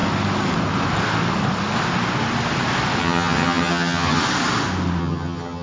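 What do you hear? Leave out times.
Off-road 4x4's engine running loud under changing revs.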